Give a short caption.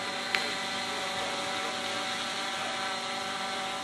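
Quadcopter's electric motors and propellers hovering, a steady buzzing whine of several tones at once.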